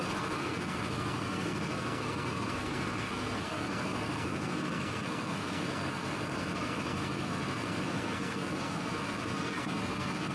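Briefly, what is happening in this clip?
Small engine of a home-built front-wheel-drive motorcycle, just started and running.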